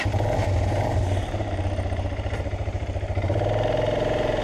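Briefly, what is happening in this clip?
Motorcycle engine running.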